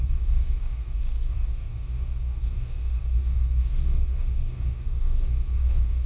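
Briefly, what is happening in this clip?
Low, steady rumble of a 4x4 driving slowly along a rough off-road trail.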